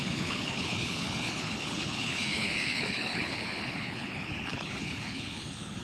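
Small toy quadcopter drone's propellers whining high as it lifts off from a hand and flies, the pitch dipping and rising again, over a low rumble of wind and surf. A brief click about four and a half seconds in.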